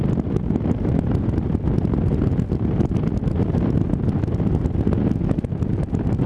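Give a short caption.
Wind buffeting a foam-wrapped helmet microphone on a moving motorcycle: a steady, loud, low rumble with the bike's running and road noise underneath.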